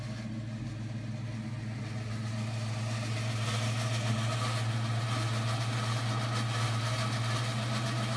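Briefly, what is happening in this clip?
A 2004 Ford Mustang GT's 4.6-litre V8 idling with the clutch pedal out, carrying a horrendous clutch noise that the owner and his mechanic trace to a failing throwout bearing or pilot bearing.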